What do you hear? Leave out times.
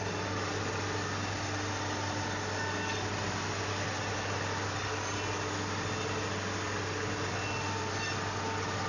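A CNC router cutting a sheet of MDF, its spindle and dust extraction running without a break. It makes a steady machine noise: a low hum with several constant tones above it.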